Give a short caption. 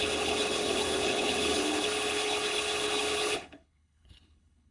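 Precision Matthews PM-727V benchtop milling machine drilling into a small metal bracket.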